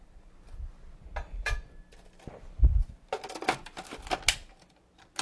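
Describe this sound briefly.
Scattered plastic clicks and knocks from a food processor's lid and feed-tube pusher being handled, with a few dull low thumps.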